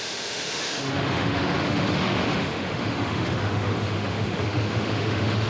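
Austin Metro heard from inside the cabin while it is driven on a wet road: a steady low engine hum under the hiss of tyres and water spray. A high hiss is heard first, and the hum comes in about half a second in.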